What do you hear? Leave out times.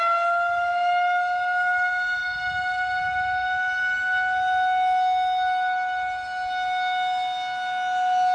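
Federal Signal 2001-130 single-tone chopper siren sounding a steady alert.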